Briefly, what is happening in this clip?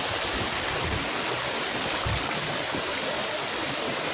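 Steady rush of a waterfall and the stream running over boulders, with a few short sharp clicks.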